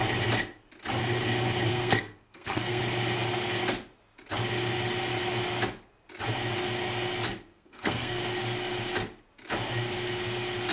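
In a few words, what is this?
food processor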